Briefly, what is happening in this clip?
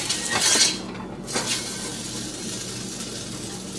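Metal wok spatula scraping around a wok and clinking on a plate as stir-fried rice cakes are scooped out.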